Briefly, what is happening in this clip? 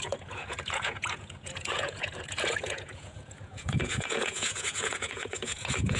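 Hand scrub brush with stiff bristles scrubbing a rusty cast-metal motorcycle pedal wet with water, in rapid back-and-forth strokes.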